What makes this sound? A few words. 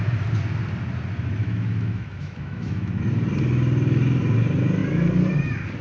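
vehicle engine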